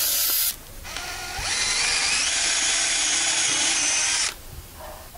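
Cordless drill boring starter holes through a pine board with a twist bit, in two steady runs. The first run stops about half a second in. The second starts about one and a half seconds in, its whine stepping up in pitch a second later, and stops about four and a half seconds in.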